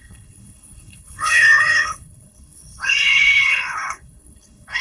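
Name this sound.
cat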